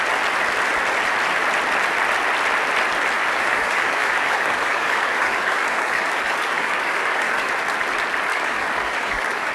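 Large audience applauding, steady and sustained, dying away near the end.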